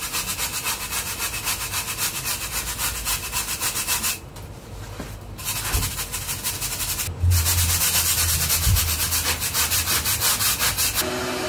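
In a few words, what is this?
brush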